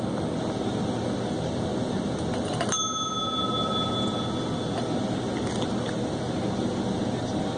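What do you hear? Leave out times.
Chrome desk call bell rung by a cat's paw pressing its plunger, as a trained call for treats.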